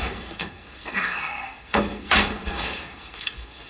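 Hard plastic and metal knocks and a short scrape as a multi-wire soap loaf cutter's metal frame is handled and set down onto its plastic slotted base, with the loudest knock a little over two seconds in.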